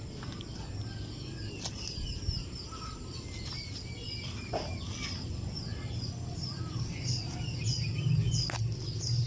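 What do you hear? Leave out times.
Outdoor garden ambience.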